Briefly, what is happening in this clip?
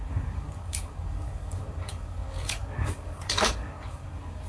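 Thin plastic screen-protector film and its backing being peeled and handled, giving a handful of short, sharp crinkles and crackles.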